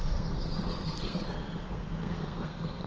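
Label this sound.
bird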